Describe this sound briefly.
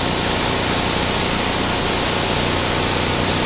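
Steady static hiss, like white noise, with a low hum underneath.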